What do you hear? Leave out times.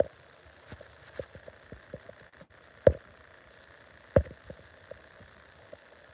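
Scattered light clicks and knocks over a quiet background.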